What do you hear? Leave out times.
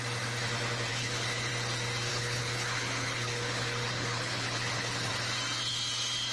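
Portable table saw running steadily while a hickory floorboard is fed through it for a 10-degree bevel rip.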